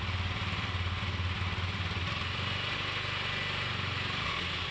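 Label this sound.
motorcycle engine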